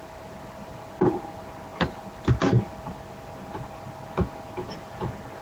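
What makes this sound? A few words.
keyboard click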